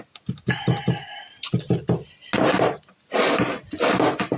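Metal spoon stirring a stiff flour, egg and boiling-water dumpling dough in a plastic bowl, knocking and scraping against the bowl in an uneven run of thunks, with a short squeal about a second in.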